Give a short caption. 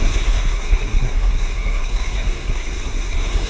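Flyboard water jets blasting spray down onto the sea, a steady rush with heavy wind buffeting on the microphone.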